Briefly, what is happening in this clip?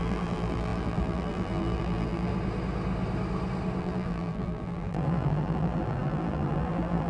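Engine and road noise inside a truck's cab while driving.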